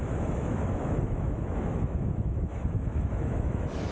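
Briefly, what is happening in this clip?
Small waves washing up and draining back over sand in the shallows, with steady wind rumble on the microphone.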